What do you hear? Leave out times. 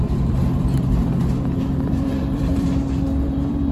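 City bus driving along the road, heard from inside the cabin: a steady drivetrain hum over low road rumble.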